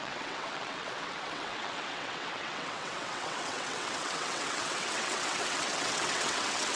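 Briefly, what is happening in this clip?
Small mountain stream rushing and splashing over rocks in low cascades, a steady wash of water.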